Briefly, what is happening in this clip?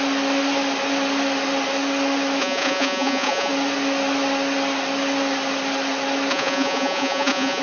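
Countertop blender running at a steady speed, a loud unchanging motor hum with a hiss, puréeing raw pumpkin chunks, dates and juice into soup.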